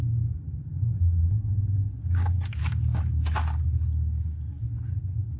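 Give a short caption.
A cloth rag being swished and squeezed in a basin of soapy water.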